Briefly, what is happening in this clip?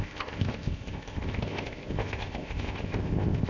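Mountain bike riding down a rough trail: tyres on dirt and stones, with the bike rattling and knocking over bumps throughout.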